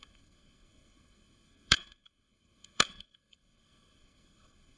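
Two pistol shots from a Glock, about a second apart, each followed by a short ringing tail.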